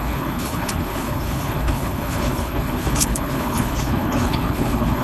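Steady low rumble of vehicles heard from inside a car cabin, with a few faint clicks.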